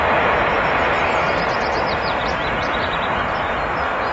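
ET2M electric multiple unit running in the distance, its rolling noise slowly fading as it moves away. A small bird sings a quick run of high chirps in the middle.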